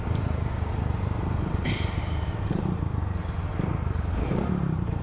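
Motorcycle engines running steadily at riding speed, a low drone, with a brief hiss about two seconds in.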